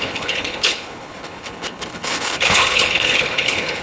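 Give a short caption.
LEGO Technic pin coupling turned by hand, its plastic pins and beams clicking and rattling in several short bursts.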